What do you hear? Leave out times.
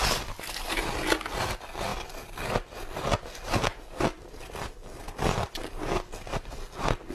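Refrozen shaved ice being bitten and chewed: many crisp crunches in quick succession.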